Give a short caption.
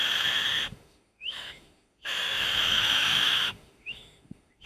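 White-tailed kites calling at the nest.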